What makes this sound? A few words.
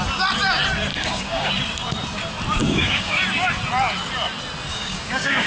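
whistle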